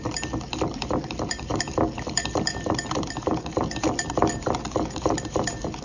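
Metal wire whisk beating a liquid oil-and-lemon marinade in a ceramic bowl, its wires clinking against the bowl in a rapid, steady rhythm.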